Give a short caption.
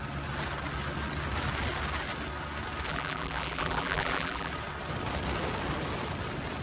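Motorcycle engine running steadily at cruising speed, with wind rushing over the microphone.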